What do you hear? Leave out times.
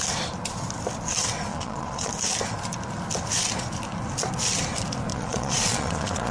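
Chef's knife slicing through crisp lettuce leaves on a wooden cutting board.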